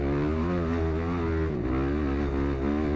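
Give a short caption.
ATV engine running under constantly changing throttle while riding on sand, its pitch wavering up and down.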